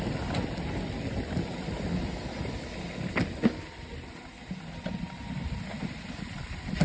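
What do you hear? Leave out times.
Mountain bike riding down a dusty dirt trail: wind buffeting the microphone over the rumble of the tyres on dirt.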